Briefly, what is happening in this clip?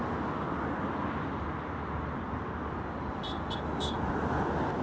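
Steady road traffic passing close by on a bridge.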